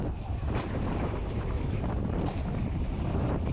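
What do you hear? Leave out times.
Wind buffeting the microphone of a helmet-mounted action camera as a mountain bike rides fast down a dirt-and-gravel trail, with tyre rumble and scattered short clicks from stones and the bike rattling.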